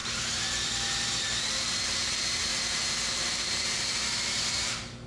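Cordless drill running steadily as it bores a clearance hole for a number 8 screw through the hatch trim ring into plywood. It starts just after the beginning and stops about a second before the end.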